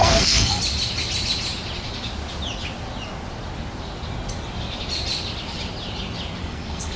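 Outdoor park ambience fading away within the first second to near silence, with a few faint, short, high bird chirps scattered through it.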